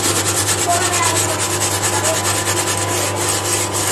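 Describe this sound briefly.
A gas stove top being scrubbed by hand around the burner.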